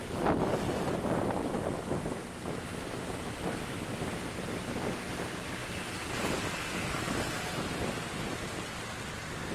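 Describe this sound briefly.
Wind buffeting the microphone of a camera on a moving vehicle, surging in irregular gusts over steady road and traffic noise.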